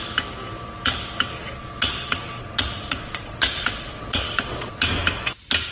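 Click-type torque wrench ratcheting back and forth on the main bearing cap bolts of a Honda D16 engine block as they are torqued to 38: a sharp click about every second, each followed by a softer click.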